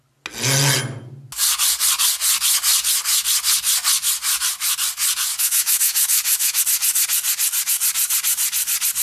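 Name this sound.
metal file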